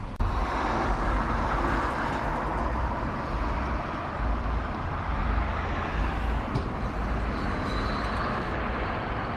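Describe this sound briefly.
Street traffic: car engines running and tyres on the road as cars cruise past. It is heard first from inside a car.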